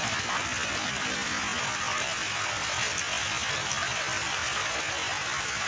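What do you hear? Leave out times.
Steady rushing of shallow water pouring down a sloped concrete spillway into a pool.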